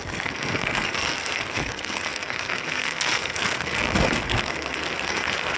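A small pile of dry needles and twigs burning in an open fire, a dense crackle of flames with many small pops.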